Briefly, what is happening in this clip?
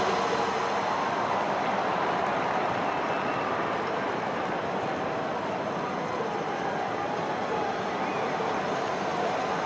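Steady outdoor ambience of the football match broadcast.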